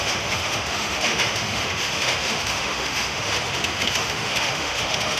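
Rain mixed with small volcanic stones falling: a steady, dense hiss of many small ticks over a steady low rumble.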